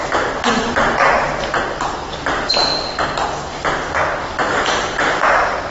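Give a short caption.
Table tennis rally.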